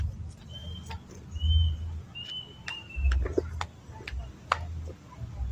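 Outdoor ambience: low gusty rumbling on the microphone, scattered faint clicks, and a few short high chirps, like a small bird calling, about a half to two and a half seconds in.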